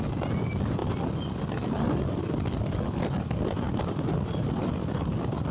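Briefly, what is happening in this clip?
Wind buffeting the microphone of a phone held out at the open window of a moving passenger train, a steady loud rush of noise over the train's running noise.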